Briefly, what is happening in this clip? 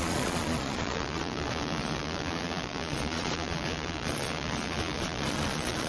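A tall waterfall pouring down close up: a loud, steady rush of falling water that does not change.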